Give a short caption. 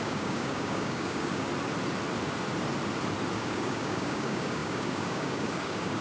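The Takaragawa, a fast-flowing mountain stream, rushing over rocks in a steady, unbroken flow.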